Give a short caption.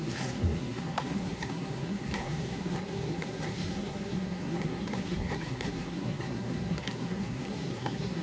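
A cleaning wipe being rubbed and worked by hand over a plastic computer mouse.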